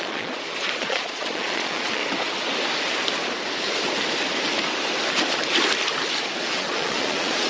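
Shallow surf washing and sloshing with wind on the microphone, a steady rush with a short louder splashy patch a little past the middle.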